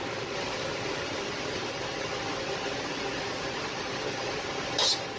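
Kitchen range hood extractor fan rumbling steadily while a metal ladle spoons curry out of a wok. Two sharp metallic clinks of the ladle come near the end.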